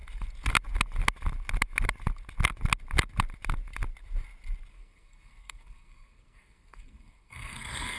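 Running footsteps on a dirt forest floor strewn with twigs, about four steps a second, that slow and fade about halfway through. Near the end comes a rough scraping rustle lasting about a second, as the runner comes up against the cover.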